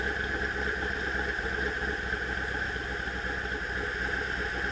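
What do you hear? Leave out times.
Lingenfelter-modified 2006 Chevrolet Corvette V8 idling steadily through a Corsa Indy Pro exhaust, heard from behind the tailpipes. A steady high-pitched hiss runs under the rumble.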